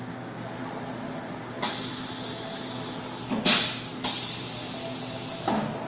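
Pneumatic cylinders on an automated storage-rack robot's gripper firing: four sharp hisses of compressed air, each fading over a second or so, the second the loudest.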